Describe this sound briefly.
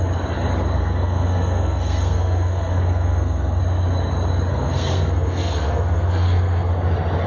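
VIA Rail's The Canadian passing at speed.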